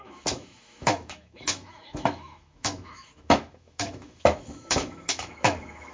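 Sticks striking a drum in a steady beat, about two hits a second, each a sharp knock; the beat stops shortly before the end.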